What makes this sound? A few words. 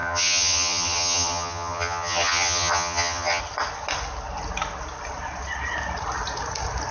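frying pan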